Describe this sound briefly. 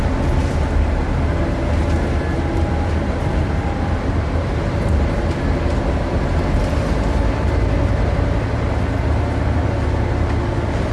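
Scania N230UD double-decker bus heard from inside the passenger saloon: the steady low drone of its five-cylinder diesel engine with running noise and a few light rattles.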